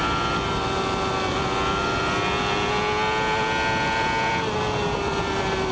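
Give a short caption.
Yamaha R6 sport bike's inline-four engine at high revs on track, heard from onboard.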